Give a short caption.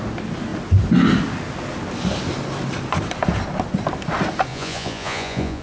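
Rustling with scattered small clicks and knocks, as of clothing and objects being handled.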